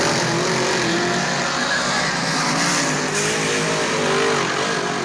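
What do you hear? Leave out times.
Several dirt-track modified race cars running at race pace, engine pitch rising and falling as the cars lift for the turns and accelerate down the straights.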